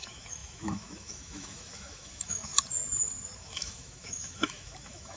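Outdoor ambience: a steady high insect drone, with a few sharp clicks and soft rustles.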